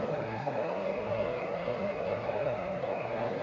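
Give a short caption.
Busy exhibition-hall din, a steady wash of noise.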